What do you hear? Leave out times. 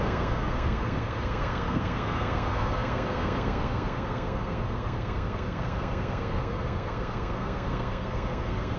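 Diesel locomotive of the Okuizumo Orochi trolley train running steadily with a low hum as the train pulls slowly out.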